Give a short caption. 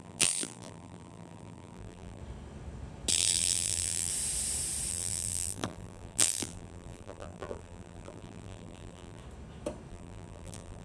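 Pneumatic rivet squeezer setting flush rivets on nutplates in an aluminium wing spar.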